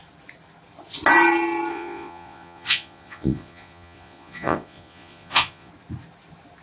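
A hard ringing clink about a second in, a kitchen vessel knocked, its tone dying away over about a second, then five short clicks and taps as a drinking glass is set and pressed onto rolled-out puri dough on the counter to cut rounds.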